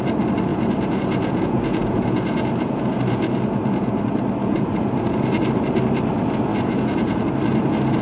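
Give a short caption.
Vehicle in motion: steady engine and road rumble overlaid with fine, rapid clicking.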